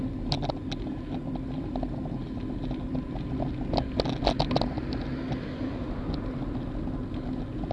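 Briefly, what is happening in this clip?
Road bike rolling on pavement, heard through a camera mounted on the bike: a steady low rumble from the road and air, with frequent sharp rattling clicks from the bike and mount over bumps.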